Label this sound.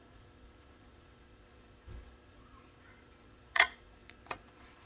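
plastic enclosure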